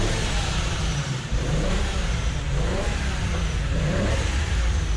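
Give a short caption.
Turbocharged RB26 straight-six of a Nissan Skyline GT-R R32 running and revved in repeated throttle blips.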